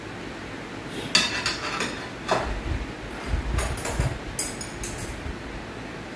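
Metal ladle and chopsticks clinking against a stainless steel pot and small dishes: a scattered run of about seven light clinks and knocks, from about a second in until near the end.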